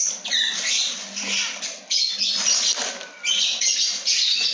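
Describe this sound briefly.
Printed plastic sack rustling and crinkling in uneven bursts as dead lovebirds are shaken out of it onto a tiled floor.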